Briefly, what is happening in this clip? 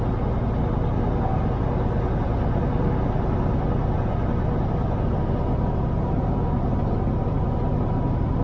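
Semi truck's diesel engine droning steadily with tyre and road noise at cruising speed, heard from inside the cab.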